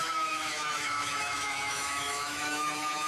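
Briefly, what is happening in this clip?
Angle grinder grinding on a steel oil drum. Its whine sags in pitch and recovers as the disc bites and eases, with many short breaks where it lifts off the metal.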